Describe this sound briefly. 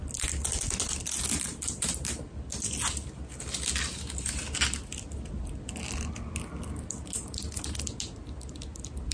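Protective plastic film being peeled off a gold-tone watch bracelet close to the microphone.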